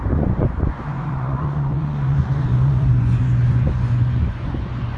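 Wind gusting on the microphone, with a low, steady engine drone that sets in about a second in, sags slightly in pitch and fades near the end.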